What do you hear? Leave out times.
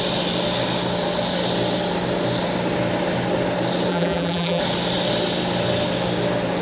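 Drum sander running steadily with a constant motor hum, and a hiss that swells and fades as the wooden propeller hub is pressed against the sanding drum.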